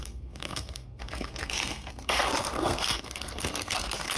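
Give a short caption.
Plastic and card packaging being handled and opened: crinkling and tearing of plastic with sharp clicks and taps.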